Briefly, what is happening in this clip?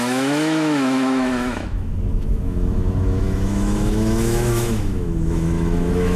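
BMW M4's twin-turbo straight-six with an Armytrix exhaust, heard from inside the cabin as the car accelerates hard through the gears. The engine note climbs in pitch and falls back at each gear change several times.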